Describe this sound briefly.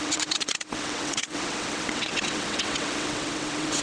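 Workshop handling sounds while a wooden rocking chair is worked on.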